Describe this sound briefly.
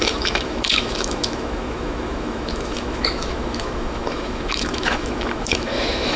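A person eating rice and fish by hand: chewing and mouth sounds with frequent short, sharp clicks.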